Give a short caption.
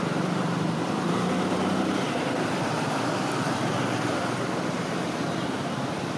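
Steady rushing background noise.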